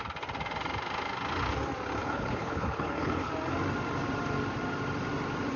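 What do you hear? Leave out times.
High-clearance tractor's engine running steadily under load as it pulls a weeding cultivator through sugarcane rows.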